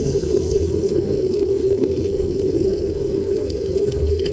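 Steady, muffled underwater bubbling and rushing air from the surface-fed air supply of a helmet diving rig, over a constant low hum.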